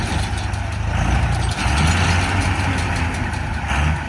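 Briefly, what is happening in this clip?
Heavy diesel truck engine running hard, its revs rising and falling as the truck, stuck in mud, is driven to get it free.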